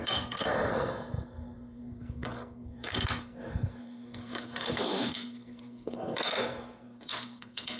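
Hands handling small wood pieces and a miter gauge on a table saw's metal top: irregular sharp knocks and clacks of wood and metal being set down and adjusted, over a faint steady hum.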